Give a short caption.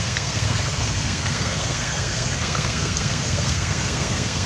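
Steady outdoor background hiss with a low rumble underneath, unchanging throughout, broken by a few faint ticks.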